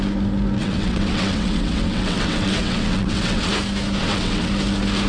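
Inside a vehicle's cabin in hurricane rain: wind-driven rain hissing and lashing against the car, over a steady low engine hum.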